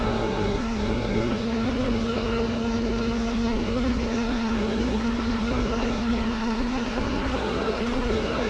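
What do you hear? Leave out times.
Seibu 2000 series electric train running, heard from inside the car: a loud, steady whine from its field-chopper-controlled DC traction motors and gears over the rumble of the wheels on the rails. The whine rises slowly in pitch as the train gathers speed.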